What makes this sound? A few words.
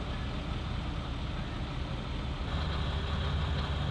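vehicle engine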